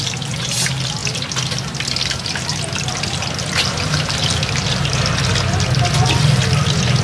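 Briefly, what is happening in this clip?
Battered balut eggs deep-frying in hot oil in a wok, a steady crackling sizzle.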